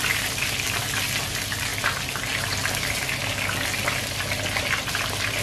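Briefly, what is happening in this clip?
Breaded hammour fish fillets shallow-frying in hot oil in a frying pan: a steady crackling sizzle full of small pops.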